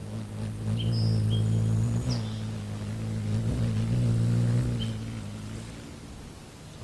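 Steady low buzzing hum of a hovering hummingbird's wings, wavering slightly, with a few short high chirps about a second in, again around two seconds in and near five seconds in.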